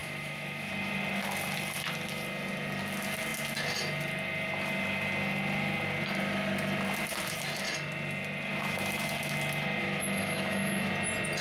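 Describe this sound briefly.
Twin-shaft shredder running with a steady hum from its motor and gearbox, its steel cutter blades crunching cigarette packs and cigarettes.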